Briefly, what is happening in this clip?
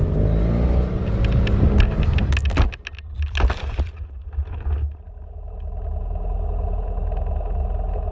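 Off-road motorcycle engine running with its revs rising and falling as it rides.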